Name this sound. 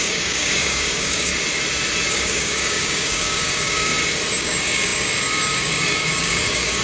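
room noise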